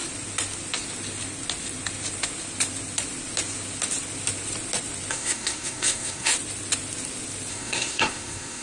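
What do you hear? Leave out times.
Butter-brushed katmer flatbread frying in a pan, a steady faint sizzle dotted with many small crackles.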